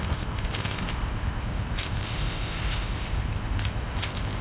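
Scattered light clicks and crackles from a plastic bag of feed being handled, with a brief rustling hiss about two seconds in, over a steady low rumble.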